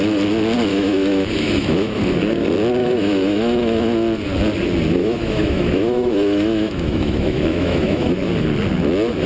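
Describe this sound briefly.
Motocross bike engine at race pace, revving up and falling off again and again as the rider shifts and brakes, under steady rushing wind noise.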